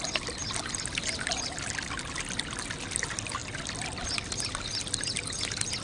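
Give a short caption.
Steady trickling and pouring water, like a small stream.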